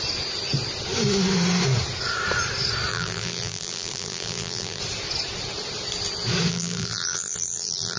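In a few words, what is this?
tiger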